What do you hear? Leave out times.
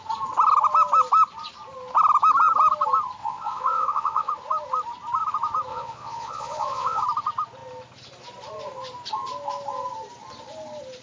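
Zebra doves (perkutut) cooing.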